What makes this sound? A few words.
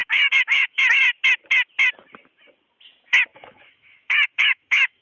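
bulbul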